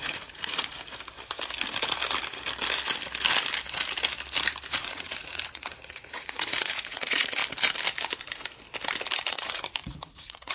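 Cellophane and paper packaging crinkling and rustling as hands fold and handle it, a dense crackle for about ten seconds that thins out near the end.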